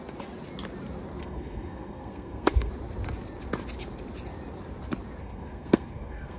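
Tennis ball impacts on a court: four sharp knocks spread a second or so apart, the one near the end the sharpest.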